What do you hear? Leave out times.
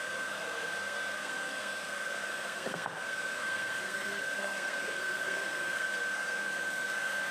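Hot-air welding blower running steadily: an even rush of air with a constant high whine.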